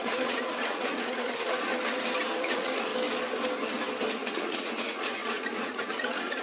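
Prepared classical guitar with clips fixed on its strings, played with extended techniques, including a plastic bag rubbed against the strings. It gives a dense crackling, rattling noise, with a held tone that fades about halfway through.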